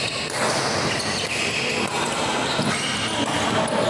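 Badminton doubles rally: rackets striking the shuttlecock in short sharp hits, with players' feet moving on the court.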